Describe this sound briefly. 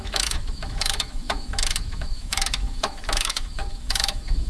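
Hand ratchet wrench clicking in repeated runs of short strokes as fasteners on a tractor transmission are loosened for draining. Steady insect trilling and low wind rumble on the microphone lie underneath.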